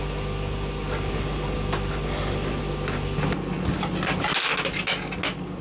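A steady hum with faint ticks, which stops suddenly about three seconds in. Then come sharp clicks and rustling as a coaxial cable fitted with connectors is handled on a table.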